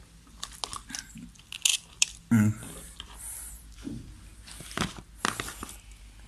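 A knife scraping and cutting raw tulingan (small tuna) on a plastic cutting board: irregular crunchy scrapes and clicks, with a heavier thump about two and a half seconds in.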